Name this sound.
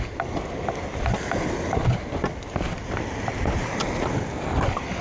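footsteps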